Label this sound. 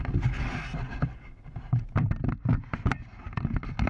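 wind noise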